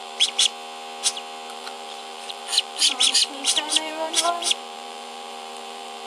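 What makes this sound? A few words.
duckling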